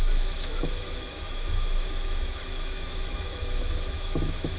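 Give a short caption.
Cockpit sound of an Avro RJ100 on the ground: its four Lycoming LF507 turbofans run with a steady low rumble and a constant whine while it taxis onto the runway.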